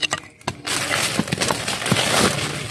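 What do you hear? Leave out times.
A hand tool chopping into the wood and roots of a tree being dug up for bonsai material: about a dozen irregular sharp strikes, with scraping between them.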